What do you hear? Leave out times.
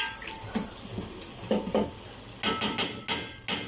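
Wooden spoon stirring thick chicken masala in an aluminium pot, scraping and knocking against the pot's sides.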